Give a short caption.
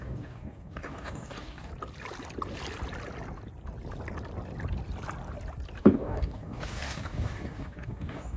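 Kayak paddling: paddle strokes dipping and splashing in the water, with wind buffeting the microphone.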